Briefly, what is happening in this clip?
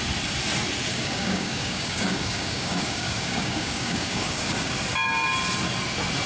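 0-6-0 steam locomotive hissing steam.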